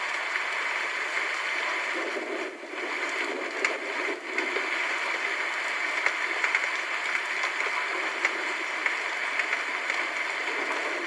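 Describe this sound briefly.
Steady rain, a dense even hiss with occasional louder drop spatters; no thunder in this stretch.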